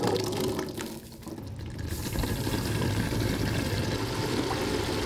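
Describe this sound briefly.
Thick chickpea curry poured and scraped from an aluminium pot with a wooden spoon into a large hot, steaming pot.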